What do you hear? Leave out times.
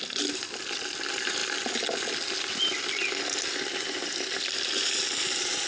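Dried red chillies and peppercorns sizzling steadily in hot oil in an aluminium pot, with a few sharp clicks through it.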